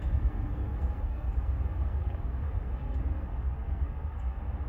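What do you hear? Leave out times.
Distant approaching diesel freight train, heard as a steady low rumble with faint ticks over it.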